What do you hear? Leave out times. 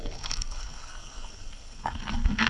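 Dense underwater bubbling from a scuba diver's entry, heard muffled beneath the surface.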